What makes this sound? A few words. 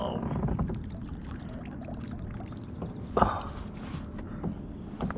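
ambient noise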